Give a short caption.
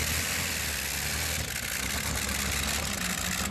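Engines of a multi-engine modified pulling tractor running loudly and steadily at low throttle, with a strong hiss over a deep engine note.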